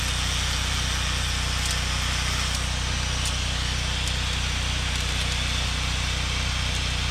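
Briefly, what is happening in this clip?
An engine running steadily at one even speed, a constant low drone.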